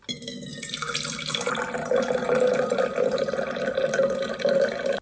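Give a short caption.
Tea poured from a glass tea pot into a stainless steel tumbler.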